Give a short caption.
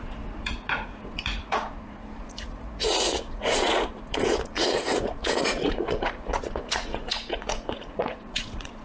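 Close-miked eating: bites and chewing of sesame-coated glazed doughnuts, a run of short, irregular mouth noises.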